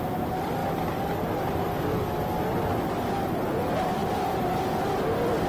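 Offshore powerboat racer's engines running at full speed, a steady drone whose pitch wavers and dips briefly as the hull leaps and lands, under a constant rush of wind and spray noise.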